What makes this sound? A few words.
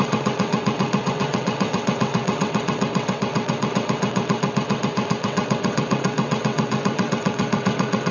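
lathe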